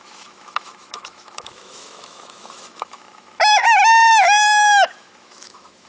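Silver Gray Dorking rooster crowing once, about three and a half seconds in: a short crow of about a second and a half, wavering at first, then held and dropping at the end.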